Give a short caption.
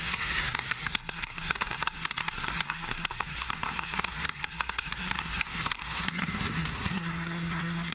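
Cessna 150's Continental O-200 four-cylinder engine and propeller running, heard through heavy wind noise buffeting a camera microphone mounted outside on the wing strut.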